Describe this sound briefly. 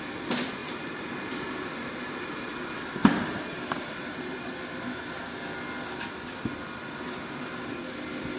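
DEM IC 4520 MVRE foil-sealing and shrink-wrap machine running with a steady blower noise, broken by several sharp clacks.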